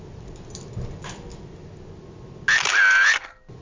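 Camera shutter sound, loud and under a second long, near the end, marking a snapshot taken for a thumbnail. A few faint handling noises come before it.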